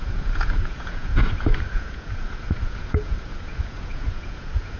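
Several short, sharp knocks and thumps over a low rumble, the loudest one about three seconds in.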